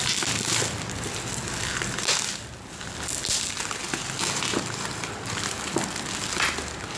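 Plastic-taped, bubble-wrapped parcel crinkling and rustling as it is handled, with four sharp snaps scattered through.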